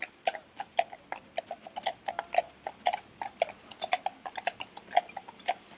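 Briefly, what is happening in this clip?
Shod hooves of a pair of Friesian horses walking on tarmac.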